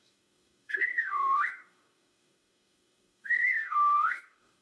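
A person whistling twice to call a dog. Each whistle lasts about a second, dips in pitch and slides back up, and the two are about two and a half seconds apart.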